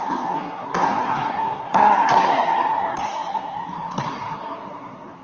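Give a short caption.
Racquetball rally.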